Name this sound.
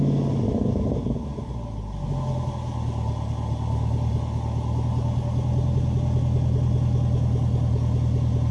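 car exhaust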